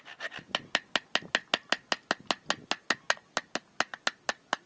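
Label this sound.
bamboo scraping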